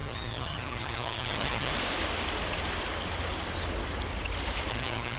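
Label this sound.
water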